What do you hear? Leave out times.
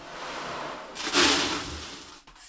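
Buckets and containers being handled: light knocks and clatter.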